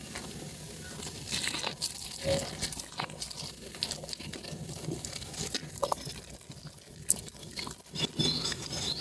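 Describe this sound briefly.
Hands squeezing and kneading soaked, mushy red Nuvo bar soap in thick lather: irregular wet squelches with small crackles and pops of the foam.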